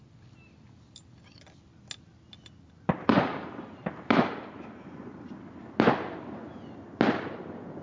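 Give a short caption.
A loud, quick descending run of about six mallard-style duck quacks.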